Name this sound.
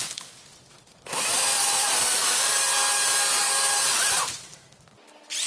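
chainsaw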